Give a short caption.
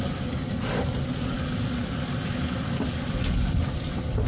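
Kitchen tap running and splashing into a stainless-steel sink as a mesh net of fish is rinsed and emptied, with irregular knocks and thumps of the wet fish and net against the steel.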